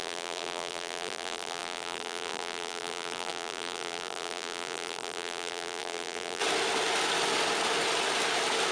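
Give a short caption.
Steady engine and road noise heard from inside a moving car: a constant low hum under an even hiss, with no sudden sounds.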